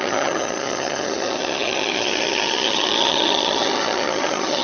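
Handheld gas torch running, a steady hiss of the flame as it heats the aluminum transmission case around a pressed-in bearing so the case expands and frees the bearing.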